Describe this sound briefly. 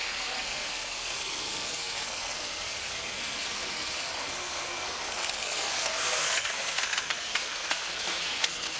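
Gauge One model train rolling past close by: a steady rushing noise of wheels on track.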